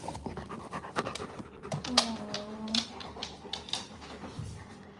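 German Shepherd panting close to the microphone, with scattered clicks. About two seconds in, a short low note is held for under a second, falling slightly.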